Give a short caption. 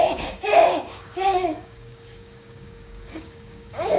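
A baby laughing in repeated high-pitched peals while being bounced.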